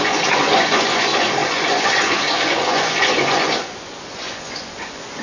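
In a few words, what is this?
running water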